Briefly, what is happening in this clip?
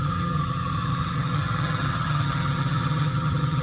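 Motorcycle engine running while riding, its pitch dropping off and climbing again several times as the throttle and gears change, with a steady rush of wind and road noise.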